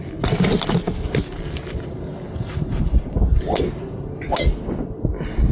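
Several sharp clicks and knocks as a golf ball is handled and teed up on a driving range, the loudest about a second in, with a brief rustle of movement just before it.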